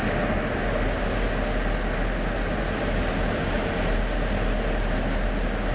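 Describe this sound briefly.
Steady running noise inside a CRH high-speed train cruising at about 305 km/h: an even low rumble with a rush of air and track noise, with no change in pitch or level.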